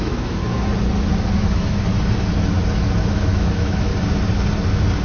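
Steady machinery noise of a commercial boiler room: a low drone with a constant hum, and a single sharp click just after the start.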